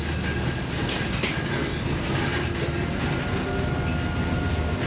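Cabin noise inside a moving LiAZ-677M city bus: its V8 petrol engine running under way, with the body and fittings rattling and knocking. A faint steady whine joins about halfway through.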